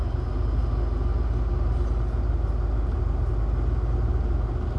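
Classic car's engine running, a steady deep rumble with a fine even pulse, heard from inside the cabin.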